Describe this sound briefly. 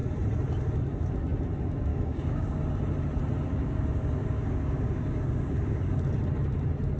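Semi truck's diesel engine droning steadily under road and tyre noise, heard from inside the cab while cruising.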